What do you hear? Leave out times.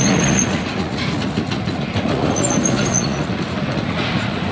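Tracked armoured tank driving onto a ferry.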